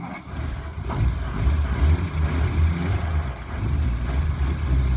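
A 1949 Packard's straight-eight flathead engine, just started after years of sitting, runs unsteadily with its loudness wavering. It is being kept going by spray into the open carburetor.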